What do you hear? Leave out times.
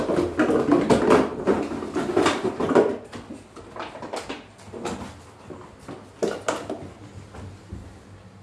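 Rottweiler puppies at play.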